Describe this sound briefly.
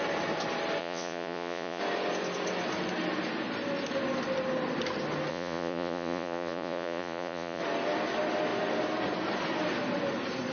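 Suzuki Swift Sport's four-cylinder engine heard from inside the cabin under hard driving, its note rising and falling repeatedly as the revs climb and drop.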